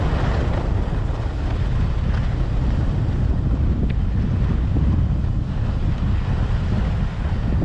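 Wind buffeting the microphone of a skier moving downhill: a steady low rumble with a rushing hiss over it.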